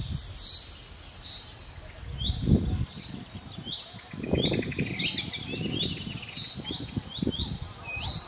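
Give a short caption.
Several small birds chirping and calling.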